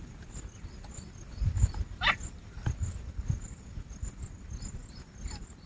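A caged grey francolin gives one short whistled note that falls steeply in pitch about two seconds in, with a fainter falling note near the end. Crickets chirp steadily throughout, with a few low thumps around the first call.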